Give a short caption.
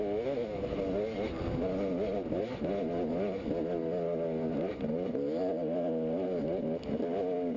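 Dirt bike engine running hard under load, its pitch rising and falling again and again with the throttle, heard from a helmet-mounted camera, with a low rumble of buffeting underneath.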